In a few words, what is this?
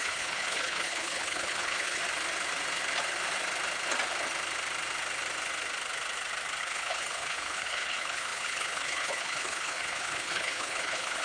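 vehicle engine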